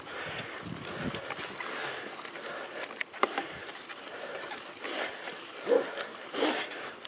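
Mountain bike climbing a rough dirt track, heard from a handlebar-mounted camera: tyres rolling over dirt and gravel and the bike rattling, with a few sharp knocks a little past two and a half seconds in and some louder bumps near the end.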